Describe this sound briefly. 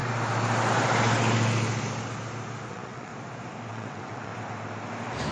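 Road traffic with a steady low engine hum.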